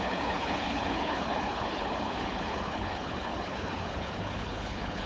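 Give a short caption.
Intermodal container freight train's wagons rolling past on the far line.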